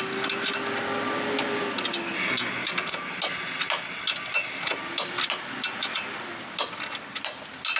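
Ratchet wrench clicking in short, irregular runs as a brake caliper bracket bolt is backed out, with metal tool clinks against the bracket.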